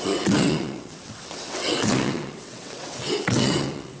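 A karateka's bare feet landing and stamping on a wooden floor, with the cotton gi snapping, as kata techniques are executed. There are three heavy thuds about a second and a half apart, each with a sharp snap and a brief echo off the hall.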